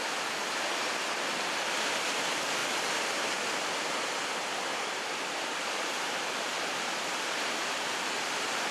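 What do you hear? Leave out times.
Sea surf breaking and foaming over shoreline rocks: a steady rushing hiss that swells and eases a little.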